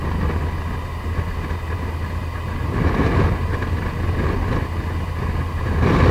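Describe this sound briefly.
Yamaha FJR1300 sport-touring motorcycle's inline-four engine running steadily at cruising speed, heard from the bike with wind and road noise.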